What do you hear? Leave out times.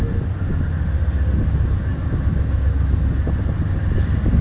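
VIA Rail GE P42DC diesel locomotive running slowly as it approaches, a steady low engine rumble.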